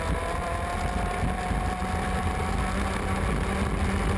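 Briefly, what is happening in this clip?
The 350-cubic-inch V8 of a 350-class racing hydroplane, heard from the cockpit, running loud and steady at race speed.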